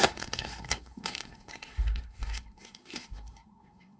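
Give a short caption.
A Panini football-card packet torn open.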